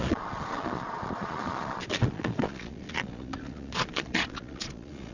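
A fistfight: a steady rush of noise, then from about two seconds in a string of sharp thumps and slaps as blows land on a man lying on the ground.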